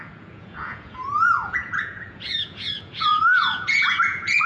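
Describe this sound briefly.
Asian koel calling: loud, repeated 'koo-oo' notes that rise sharply in pitch, strung in bouts of fast runs several notes long.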